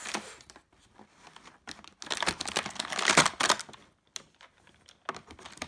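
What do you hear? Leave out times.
Clear plastic blister-pack tray being handled and pressed, crinkling and crackling in repeated irregular spells.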